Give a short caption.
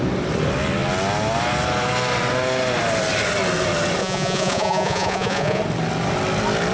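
Honda NSR250R's two-stroke V-twin engine revving up and falling back over and over.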